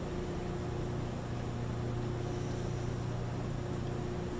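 A steady low mechanical hum with a fainter steady tone above it, over the sound of used engine oil pouring from a plastic drain pan into a metal bucket.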